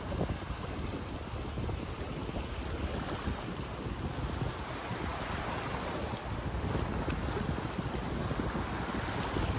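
Ocean surf washing onto the beach, with wind buffeting the microphone as a steady low rumble.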